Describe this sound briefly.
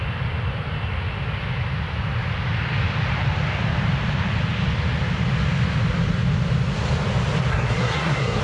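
Jet engines of a Boeing 777-300 on approach to land, growing steadily louder as it nears, with faint high tones that slowly fall in pitch.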